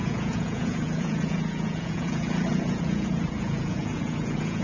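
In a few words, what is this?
motorcycle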